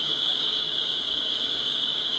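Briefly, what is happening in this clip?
Freight train of tank cars rolling past at a steady speed: an even rolling noise of wheels on rail, with a constant high-pitched hiss over it.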